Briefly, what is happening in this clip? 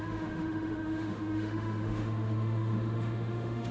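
Milan M5 driverless metro train running through a tunnel, heard from its front end: a steady rumble of wheels on rail under a constant electric motor whine.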